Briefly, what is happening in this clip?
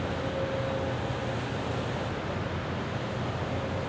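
Steady low engine drone of a passing large container ship and its escort tug, under a constant rushing noise of wind and water that does not change.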